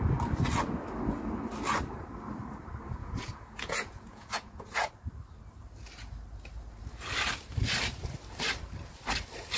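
Steel pointing iron scraping lime mortar off a trowel and pressing it into brick joints: a series of short, irregular metal-on-mortar scrapes and clicks, coming more often in the second half.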